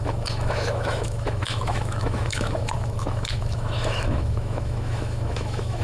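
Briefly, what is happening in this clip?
Close-miked mukbang eating: a person biting and chewing, with about a dozen irregular crisp crunches over a steady low hum.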